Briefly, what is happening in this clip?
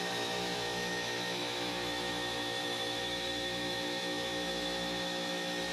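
Supermarket refrigeration rack running steadily: a constant machine hum with a faint steady high whine above it, typical of the rack's compressors.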